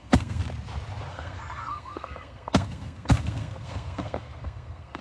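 Aerial fireworks shells bursting overhead: one loud bang just after the start and two more close together about three seconds in, each followed by a low rolling rumble, with smaller cracks in between.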